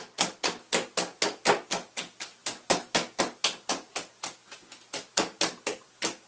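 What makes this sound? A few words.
hands patting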